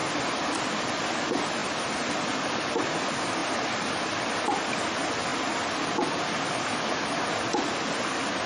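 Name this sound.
knife chopping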